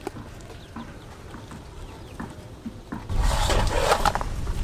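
Chickens clucking in the background while boiled pig intestines are handled with metal tongs, with faint ticks and taps. About three seconds in, a sudden loud rush and rumble as the red plastic colander is tipped and the intestines tumble into an aluminium bowl.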